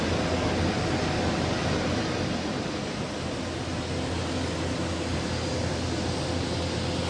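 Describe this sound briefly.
Steady machinery drone with a low hum, from ground-support equipment running beside a parked airliner.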